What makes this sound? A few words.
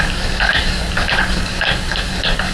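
milling machine handwheel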